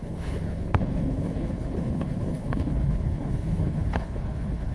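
Car engine and road rumble heard from inside the cabin while driving, a steady low drone with a few scattered light clicks.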